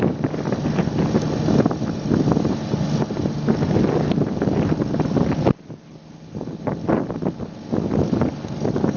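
Wind buffeting the microphone in gusts, over the steady hum of the rescue boat's engine as it pulls on the tow line. The gusts drop away abruptly a little past halfway and pick up again about two seconds later.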